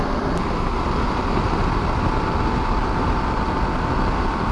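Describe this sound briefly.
Harley-Davidson Pan America adventure motorcycle at highway speed, heard from a helmet-mounted camera: steady, heavy wind rush with the engine and tyres underneath.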